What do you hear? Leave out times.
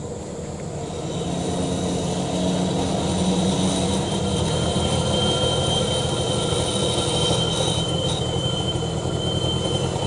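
Ragasa truck's diesel engine working under load as its PTO-driven winch, built from a differential, winds in the wire rope to drag the truck out of the ditch.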